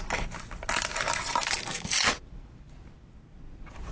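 Foil booster-pack wrapper crinkling in the hands and being torn open, ending in one short, sharp rip about two seconds in.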